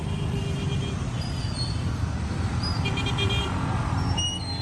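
Many motorcycle engines running together as a procession of motorbikes rides slowly past, with horns tooting briefly, most clearly about three seconds in.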